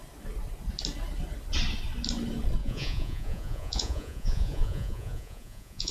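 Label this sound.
computer mouse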